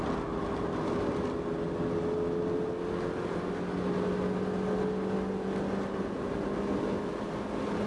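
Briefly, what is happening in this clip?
Onboard sound of a stock Mazda MX-5 NA6's 1.6-litre four-cylinder engine at racing revs, its pitch climbing steadily through each gear and dropping at the shifts and braking, under steady wind rush. The tyres squeal briefly several times in the corners.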